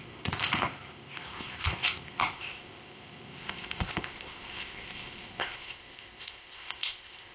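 Scattered clicks and knocks of a plastic power bank being handled and picked up off a wooden desk. The two sharpest clicks come about two and a half and seven seconds in.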